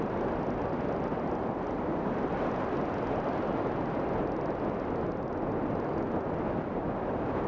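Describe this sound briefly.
Steady rush of wind over a camera microphone mounted on a hang glider in flight. The noise is loud and even throughout, with no breaks.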